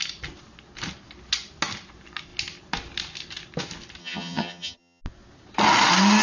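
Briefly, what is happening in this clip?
Electric mixer-grinder (mixie) grinding roasted peanuts into peanut butter. Scattered light clicks and knocks come first.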